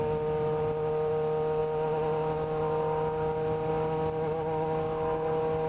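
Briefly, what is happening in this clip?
Motorcycle engine heard from the rider's seat while riding.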